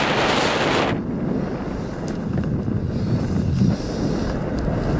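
Wind buffeting a helmet-mounted camera's microphone during parachute canopy flight: a steady low rumble, with a louder hissing rush for about the first second.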